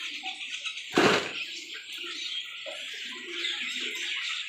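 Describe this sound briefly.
Many small birds chirping continuously.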